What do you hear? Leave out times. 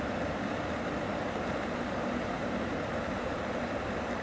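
Steady running noise heard inside a Mercedes-Benz O-500RSDD double-decker coach cruising at highway speed: engine and tyre drone carried through the cabin.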